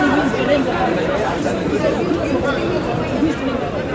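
Several people talking at once: overlapping, indistinct chatter from onlookers in a large sports hall.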